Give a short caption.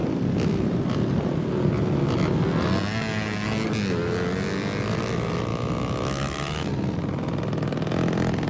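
A pack of small motorcycles and scooters with aftermarket exhausts running together at speed, engines revving up and down.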